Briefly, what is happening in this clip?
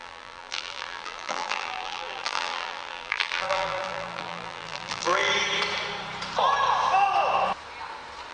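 Badminton doubles rallies: rackets strike the shuttlecock in a string of sharp hits, with voices and shouts around the court.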